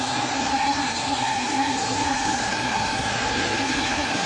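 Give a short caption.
Eachine Wizard X220 racing quadcopter's brushless motors and propellers whining in flight, holding a fairly steady pitch, over a steady rush of air noise.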